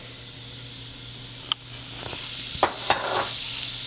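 Diced celery sizzling in melted butter in a nonstick skillet, the hiss growing louder in the second half. Three sharp clinks against the pan come near the middle.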